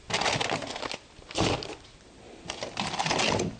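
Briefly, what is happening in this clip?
Frozen paper-wrapped packages of pork being handled at a chest freezer and set into a cardboard box: butcher paper crinkling and rustling.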